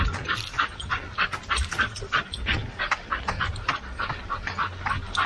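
Fast, rhythmic panting over footfalls on a dirt trail while running, about four or five beats a second.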